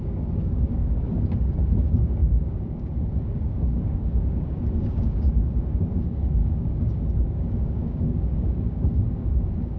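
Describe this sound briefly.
Mercedes-Benz Actros truck cruising at motorway speed, heard inside the cab: a steady low rumble of engine and road noise, with a few brief clicks.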